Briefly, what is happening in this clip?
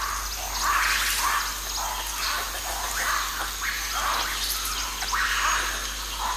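Forest ambience.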